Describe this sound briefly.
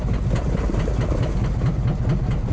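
Fishing boat's engine running steadily: a continuous low rumble with a fast, even pulse.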